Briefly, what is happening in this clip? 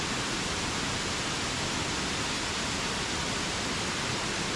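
Waterfall rushing: a loud, steady, even roar of falling water with no change through the stretch.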